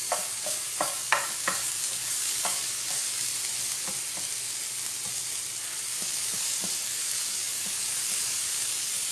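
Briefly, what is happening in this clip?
Chopped garlic sizzling in hot olive oil in a nonstick frying pan, stirred with a slotted spatula that taps against the pan.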